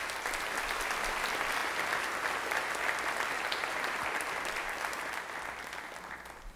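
Congregation applauding, a steady patter of many hands clapping that tapers off and stops near the end.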